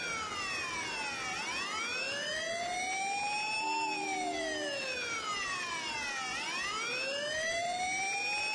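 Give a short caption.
Emergency-vehicle siren wailing in traffic.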